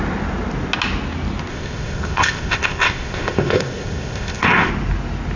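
Scattered light clicks and taps of small wire leads, clips and a plastic voltmeter module being handled and connected, at uneven intervals, with one sharper click about four and a half seconds in.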